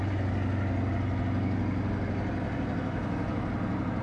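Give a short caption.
2022 Chevrolet Corvette C8.R Edition's mid-mounted V8 idling steadily through its Z51 adjustable exhaust.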